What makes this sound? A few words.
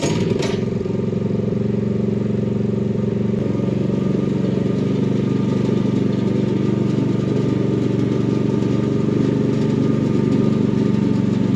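tiller engine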